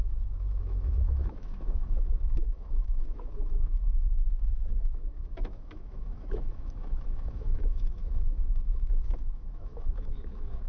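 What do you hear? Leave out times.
Steady low rumble of wind and sea around a small open fishing boat, with scattered knocks and rattles as a wire-mesh fish pot is hauled in over the side.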